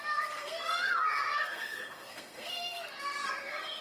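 Children's high-pitched voices calling out as they play, rising and falling in pitch, loudest about a second in.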